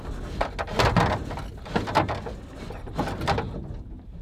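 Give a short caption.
Small rowboat being rowed.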